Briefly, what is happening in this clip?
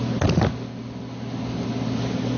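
Steady mechanical hum, like an electric motor or fan running, over a noisy hiss.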